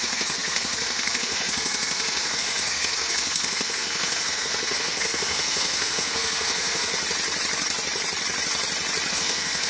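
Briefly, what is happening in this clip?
Gas-powered tamping rammer (jumping jack) running flat out, its engine and foot pounding in a fast, even rhythm.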